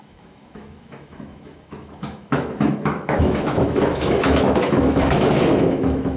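Quick running footsteps that grow louder as they approach, then a dense clatter of banging and rattling against a glass door. The sound cuts off suddenly near the end.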